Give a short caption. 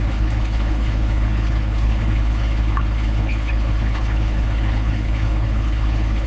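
Compact diesel tractor engine idling steadily, a constant low drone that does not change.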